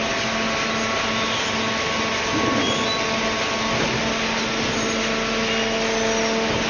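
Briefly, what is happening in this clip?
Hydraulic waste-paper baling machinery running: a steady mechanical drone with a few constant humming tones over a noisy whoosh.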